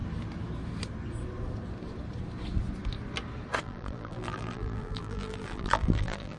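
Scattered light clicks and taps of small parts being handled at an outboard motor's open thermostat housing, with the sharpest knock about six seconds in, over a steady low rumble.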